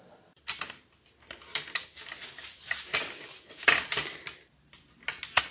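Irregular clicks, taps and rustles of objects being handled during household tidying, loudest about four seconds in.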